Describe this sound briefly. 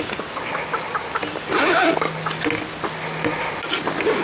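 Steady high-pitched drone of insects calling, with scattered sharp clicks and taps over it.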